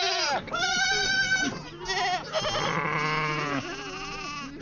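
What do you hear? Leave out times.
A flock of goats and sheep bleating: about half a dozen wavering calls, one after another and sometimes overlapping.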